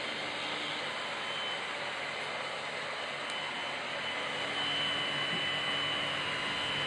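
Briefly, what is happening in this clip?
Upright vacuum cleaner running on carpet: a steady rush of air with a high motor whine.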